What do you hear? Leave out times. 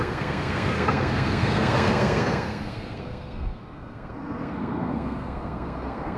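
Locomotive horn sounding for a grade crossing: a long blast, a very short blast and another long blast, over the steady ringing of crossing bells.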